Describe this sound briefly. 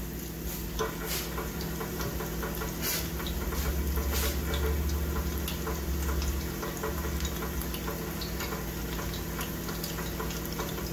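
Panko-battered squid deep-frying in hot oil in a small saucepan.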